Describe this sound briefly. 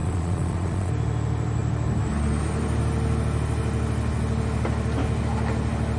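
Hydraulic car baler running with a steady, loud machine drone while its press crushes a scrap car shell.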